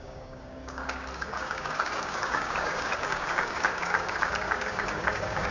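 Audience applauding, the clapping starting about half a second in and growing louder.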